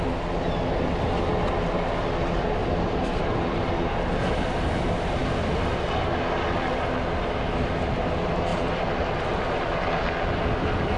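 A loud, steady engine drone, unchanging throughout.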